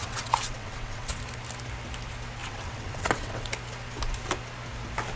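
Foil trading-card packs crinkling and rustling as they are handled, in a few short scattered crackles, over a steady low hum.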